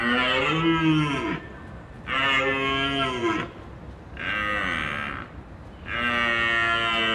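A large hoofed animal giving four long, deep, moo-like calls, each rising and then falling in pitch, with short pauses between them.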